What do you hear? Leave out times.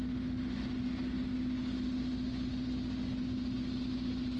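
Car driving through heavy rain, heard from inside the cabin: a steady engine and road hum under a constant hiss of rain and tyre spray.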